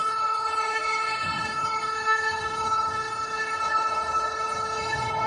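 Basketball arena horn sounding one long, steady, unwavering tone for over six seconds, then cutting off near the end.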